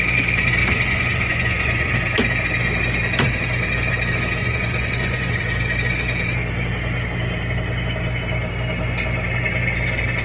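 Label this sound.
model locomotive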